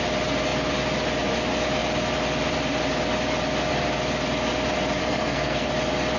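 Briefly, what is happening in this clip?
Sawmill's saw machine running steadily, a constant mechanical drone with steady tones over a noisy hiss, while a timber plank is fed along its carriage table.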